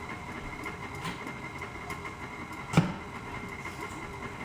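KitchenAid stand mixer running steadily, its beater mixing butter and almond flour in the steel bowl, with a sharp knock about three seconds in.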